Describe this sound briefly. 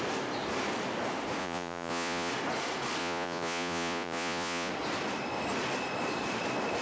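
Bombardier R142 subway train pulling into the station past the platform: steady wheel-on-rail noise with clacking over the rail joints.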